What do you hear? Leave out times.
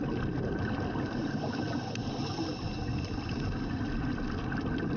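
Scuba diver's regulator breathing heard underwater.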